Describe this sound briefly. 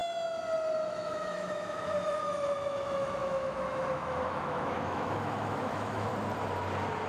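Fire truck siren wailing.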